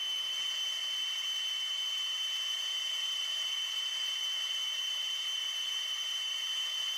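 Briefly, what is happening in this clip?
Laser engraving machine running as it stipples a relief pattern into a polymer firearm grip: a loud, steady whine with one strong high tone.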